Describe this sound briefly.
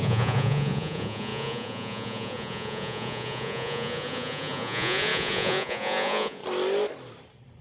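Drag-racing car engines accelerating hard, the pitch climbing with brief dips at the gear changes.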